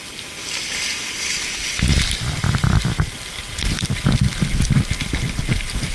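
Camera handling noise: a hand rubbing and pressing on the camera and the rubber tube of an inflatable boat, with irregular knocks and a few sharp clicks that start about one and a half seconds in after a faint steady hiss.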